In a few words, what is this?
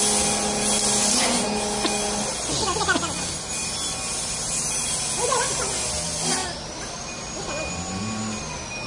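workshop noise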